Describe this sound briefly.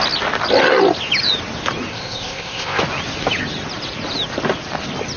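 Savanna ambience with a steady high insect whine and scattered short bird chirps.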